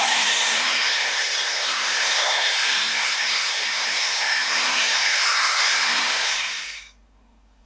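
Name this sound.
power tool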